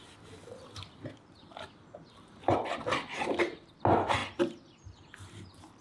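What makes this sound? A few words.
knife cutting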